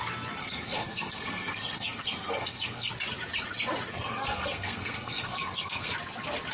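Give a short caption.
Small knife scraping and shaving a teak-wood golok handle in short strokes, with scattered sharp clicks and taps of steel on wood.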